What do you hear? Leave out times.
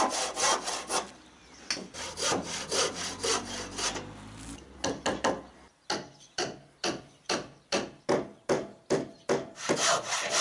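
Handsaw cutting softwood strut timber by hand.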